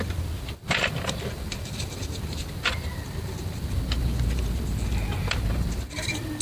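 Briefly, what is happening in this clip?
Scattered clicks and clinks of metal scooter clutch and torque drive parts against an aluminium basin, with light brush scrubbing as they are washed in gasoline.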